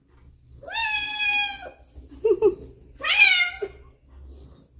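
Ginger tabby cat meowing twice: a long, level meow lasting about a second, then a shorter meow that falls in pitch.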